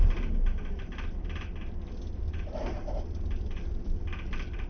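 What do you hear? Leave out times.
Optare Solo single-deck bus in motion, heard from inside the cabin.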